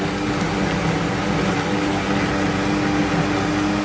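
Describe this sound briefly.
Countertop electric blender puréeing peppers.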